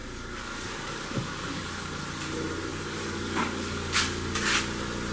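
Honda D17A2 1.7-litre 16-valve inline-four engine idling steadily and evenly, with a couple of brief rustles about four seconds in.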